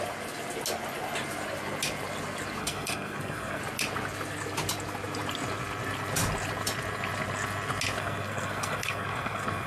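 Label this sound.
dripping water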